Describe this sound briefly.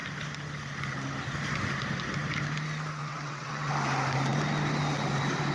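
Jet ski engine running steadily at speed, a constant low hum.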